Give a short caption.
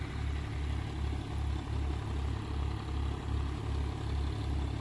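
Tractor-driven wheat thresher running at work: tractor engine and threshing machinery together.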